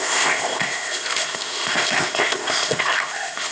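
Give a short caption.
Scattered faint clicks and knocks in a quiet, hushed room.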